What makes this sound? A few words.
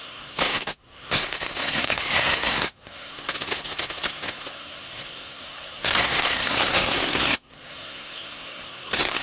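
welder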